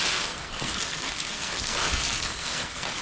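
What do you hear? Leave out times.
Clear plastic shipping wrap being pulled and crumpled, crinkling and rustling in uneven surges.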